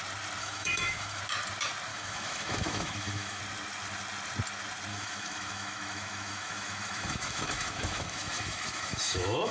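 A stainless saucepan of sliced mushrooms simmering in beef stock, over a steady low hum, with a couple of clinks of a spoon against the pan about half a second in.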